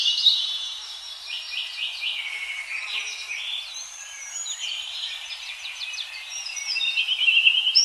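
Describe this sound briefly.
Birdsong: songbirds singing phrases of fast trills and repeated chirps.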